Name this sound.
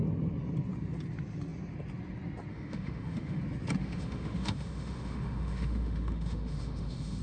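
gas burner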